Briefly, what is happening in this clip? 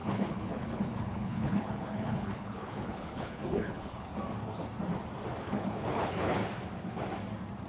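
HO scale model freight train, led by an EMD GP38-2 locomotive, rolling along the track: its wheels click over the rail joints above a steady low hum.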